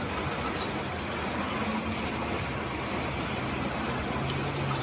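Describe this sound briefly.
Road traffic passing with engine rumble that swells and fades, and a few brief high squeals like brakes, over a steady hiss of eggs frying in a pan with metal spatula scrapes and clicks.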